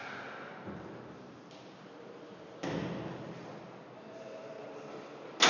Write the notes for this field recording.
Longuenesse - Pas-de-Calais, Centre de détention, ambiance